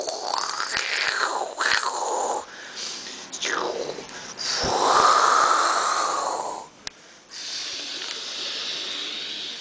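A person making breathy whooshing and blowing sounds with the mouth, sweeping up and down in pitch, with one long loud whoosh in the middle and a softer steady hiss near the end.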